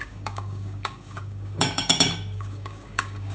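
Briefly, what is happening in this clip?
Metal spoon clinking and scraping against a glass mixing bowl as yogurt is scraped from its pot into the egg batter.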